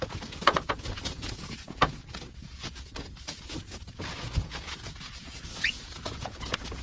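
A glass cabinet-door pane being wiped down after a spray of glass cleaner: scattered light rubbing and knocks, with a short rising squeak about five and a half seconds in.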